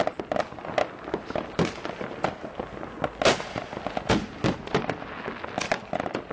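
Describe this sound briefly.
Aerial fireworks going off in an unbroken barrage.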